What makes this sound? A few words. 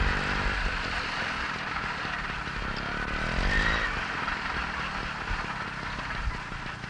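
motor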